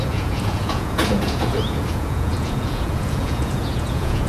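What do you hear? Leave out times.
Small birds chirping in short, high chirps and ticks over a steady low rumble.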